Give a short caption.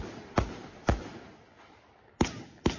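Consumer fireworks cake firing its shots: sharp launch and break reports one after another, often in quick pairs or clusters.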